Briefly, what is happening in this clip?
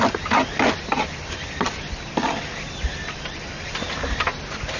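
Sharp clicks and knocks of metal lath mesh being fastened to a wall.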